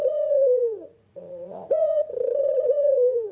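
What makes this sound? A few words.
dove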